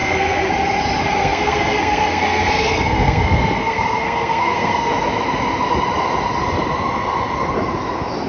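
JR East E261 series Saphir Odoriko electric train pulling out and drawing away: a whine from its drive that rises slowly in pitch as it accelerates, over a steady rumble of wheels on rail.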